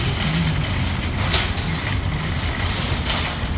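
Outdoor background noise: a steady low rumble and hiss, with two brief louder swells about one and a half and three and a half seconds in.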